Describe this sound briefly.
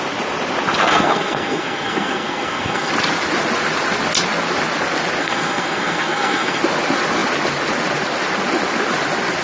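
Steady rushing of a nearby stream, with two sharp cracks.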